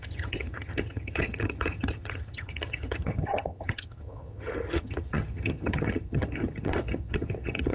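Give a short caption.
Close-miked ASMR eating sounds: a person chewing and crunching a chocolate dessert.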